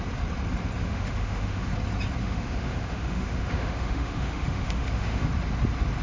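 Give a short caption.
Hitachi excavator's diesel engine running steadily under load as it works its arm.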